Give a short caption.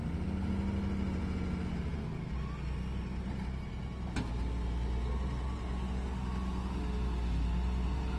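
Diesel engine of a Doosan wheeled excavator running steadily under hydraulic load while it digs and loads earth.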